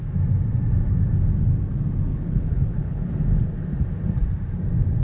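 Wind and road noise rushing in through the open window of a moving car: a steady low rumble of air and tyres.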